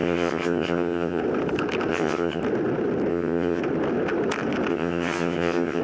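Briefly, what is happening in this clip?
Steady rushing noise of a mountain bike descending a dirt forest trail: wind over the microphone and tyres rolling on the packed earth, with frequent sharp clicks and rattles from the bumps.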